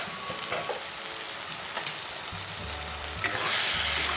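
Schezwan red chili paste sizzling in hot oil in a pan as a spatula stirs and scrapes through it, growing louder after a clack a little under three and a half seconds in.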